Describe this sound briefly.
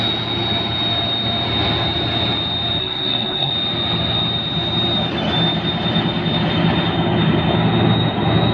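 New Holland 8060 combine harvester running and moving on its tracks, its engine and machinery making a loud steady din with a constant high-pitched whine over it.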